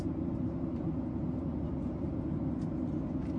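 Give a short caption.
Steady low rumble inside an airliner's cabin in flight: jet engine and airflow noise, unchanging throughout, with a few faint clicks.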